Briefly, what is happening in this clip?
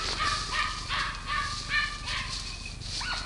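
Boar-hunting dogs giving tongue in the scrub: a quick run of yelps.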